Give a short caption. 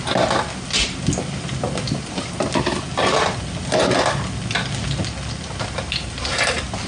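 Empty plastic food containers being picked up and stacked on a kitchen counter: scattered light clacks and knocks.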